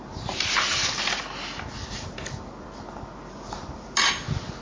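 Paper rustling as a textbook page is turned, with a short crisp rustle about four seconds in as the page is laid flat.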